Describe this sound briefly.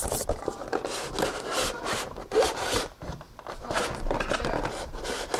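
Close handling noise: faint rustling with a string of short clicks and scrapes.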